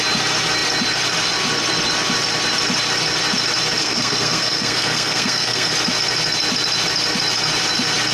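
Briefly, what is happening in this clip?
Metal lathe running steadily while a tool takes a turning cut along a tube. Under the steady machine noise and a high whine there is a faint, fast, even ticking.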